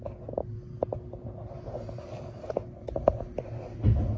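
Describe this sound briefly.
Camera handling noise: small clicks and knocks from a hand-held camera being moved through a boat cabin, over a steady low hum.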